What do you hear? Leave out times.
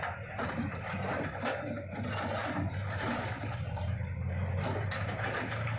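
Komatsu PC210 hydraulic excavators' diesel engines running steadily while a bucket breaks down a building's front.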